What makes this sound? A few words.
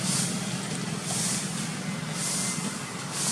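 insects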